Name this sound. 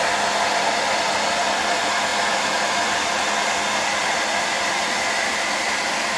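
electric blower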